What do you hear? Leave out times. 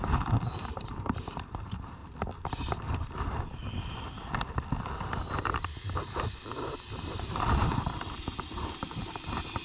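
Hand-tool work on wooden deck boards: a claw pry bar and hammer knocking, scraping and prying.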